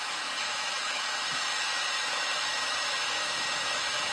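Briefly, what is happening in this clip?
Grizzly G0704 milling machine running, a small end mill cutting 6061 aluminum: a steady machine whine with an even cutting noise and a strong held tone.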